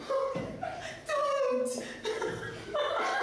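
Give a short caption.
A boy chuckling and laughing in several short bursts.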